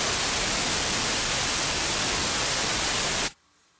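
Pink noise from the SpectraFoo software signal generator, set to RMS level. It plays as a steady, even hiss and cuts off suddenly about three and a half seconds in.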